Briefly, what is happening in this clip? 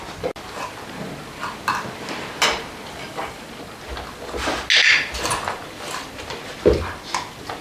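Scattered short clicks and light knocks at an irregular pace.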